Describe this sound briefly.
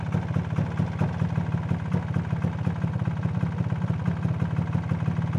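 An engine running steadily with a low hum.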